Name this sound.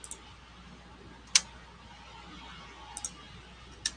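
computer mouse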